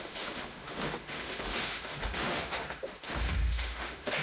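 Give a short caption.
Scattered light knocks and bumps.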